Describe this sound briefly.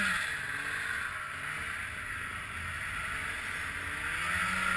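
Snowmobile engine revving hard through deep powder, its pitch climbing and dropping as the throttle is worked.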